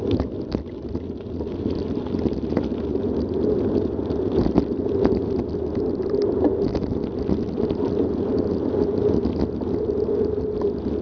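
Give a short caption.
Mountain bike rolling fast over a gravel path: a steady, dull rumble of tyres and wind on the microphone, broken by scattered short knocks and rattles as the bike goes over bumps.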